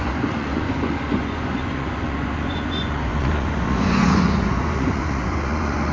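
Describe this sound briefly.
Komatsu PC130 hydraulic excavator's diesel engine running steadily while it works its arm and bucket, with a few sharp knocks.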